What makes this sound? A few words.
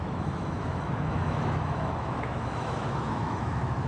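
road traffic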